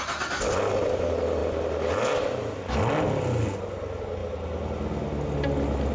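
Engine sound of a 2017 Corvette Stingray's 6.2-litre LT1 V8, running steadily with a rise and fall in pitch about two and a half seconds in.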